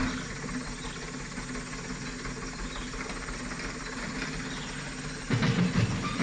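Light diesel truck's engine running low as the loaded truck crawls through mud, with a louder surge near the end. Insects buzz steadily in the background.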